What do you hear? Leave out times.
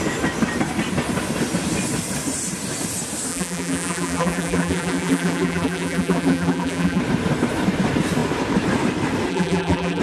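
Freight train hauled by a 2ES10 "Granit" electric locomotive rolling past, its wagons making a steady loud rumble with continuous wheel clatter over the rail joints.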